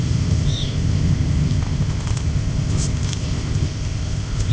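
Steady low rumble of an idling car engine under a constant high-pitched whine, with a few faint clicks and two short falling chirps.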